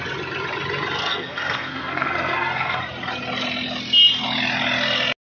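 A tractor engine runs steadily as the tractor hauls a trailer loaded with soil. A short, loud, high-pitched beep comes about three and a half seconds in, and the sound cuts off suddenly near the end.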